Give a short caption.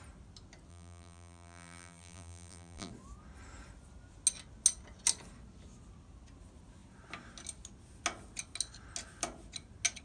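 A wrench and other metal hand tools clicking and clinking against the brake lathe's disk feed gearbox and PTO fittings as they are worked by hand.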